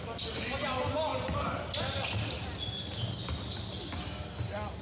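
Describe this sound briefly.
Basketball bouncing on a hardwood gym floor during live play, with scattered shouts and calls from players and spectators echoing in the gym.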